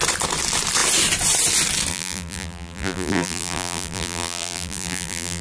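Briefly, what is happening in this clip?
Clear plastic wrap around a paper-masked acrylic sheet crinkling as hands handle and unwrap it, with scattered clicks and crackles.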